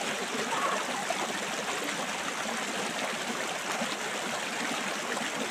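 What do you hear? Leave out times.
Shallow rocky river running over stones in small rapids: a steady, even rush of water.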